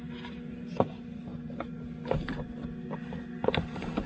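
Hands threading an elastic cord through a wooden shelf frame: a few short knocks and rustles, over a steady low hum.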